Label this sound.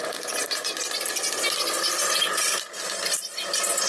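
wood fire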